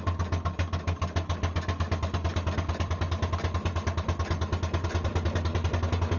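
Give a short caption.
Miniature steam traction engine running along on a concrete surface: a loud, rapid, even beat of mechanical clatter over a low hum.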